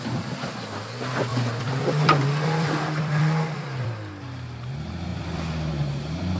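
Off-road 4x4 SUV engines revving up and down as they drive through a muddy creek and climb past, with water and mud splashing around the tyres. The engine is loudest a little past halfway, then eases, and a second vehicle's engine rises near the end.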